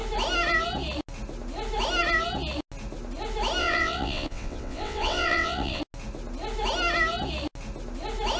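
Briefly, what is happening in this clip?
A young child saying "meow" in a cat-like voice.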